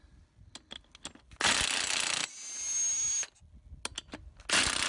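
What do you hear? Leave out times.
Cordless impact wrench undoing the crankshaft bearing cap bolts on a Vauxhall 2.0 CDTI diesel engine block.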